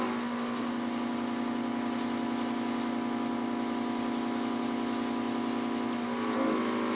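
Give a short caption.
Airbrush gun of a portable oxygen infusion system running, with a steady motor hum under an airy spray hiss as it mists oxygen activator onto the skin.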